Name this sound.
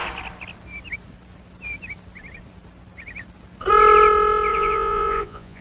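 vehicle horn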